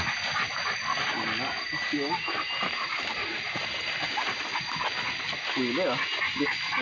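Hunting dogs giving short, scattered whines and yelps.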